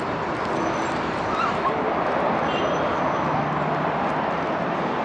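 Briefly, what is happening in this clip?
Steady outdoor street ambience: a continuous rushing noise with no clear single event.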